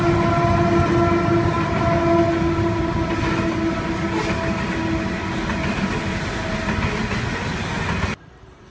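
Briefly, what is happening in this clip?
Coal train hopper wagons rolling past on jointed track with a steady clatter.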